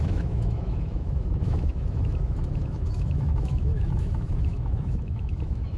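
Steady low rumble of a car driving on an unpaved dirt road, heard from inside the cabin: tyre and engine noise with a few faint ticks.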